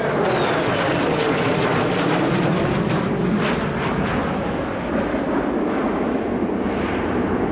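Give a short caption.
Lockheed Martin F-35B Lightning II's single F135 jet engine at display power as the jet flies past in a banking turn.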